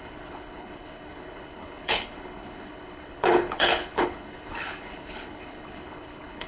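A baby's hand slapping a plastic high-chair tray: one sharp knock about one and a half seconds in, a quick run of three or four knocks a second and a half later, then a few faint taps, over a steady low hum.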